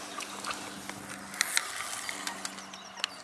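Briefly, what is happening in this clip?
Kayak paddle blade dipping and pulling through calm water.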